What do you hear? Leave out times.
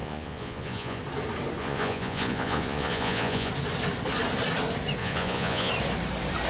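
Hino diesel tractor unit with an empty flatbed trailer passing close by on a rough dirt road.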